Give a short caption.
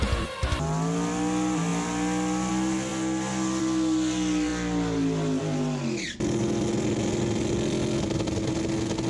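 Race car engine at high revs, its pitch swelling and falling in long sweeps.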